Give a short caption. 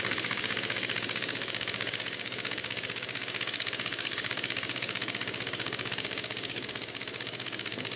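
Ursus C-330 tractor's two-cylinder diesel engine running steadily while pulling a manure spreader that is throwing out manure.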